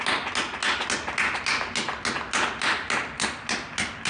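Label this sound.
clapping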